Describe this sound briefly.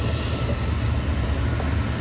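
Class 67 diesel locomotives with a test train running past.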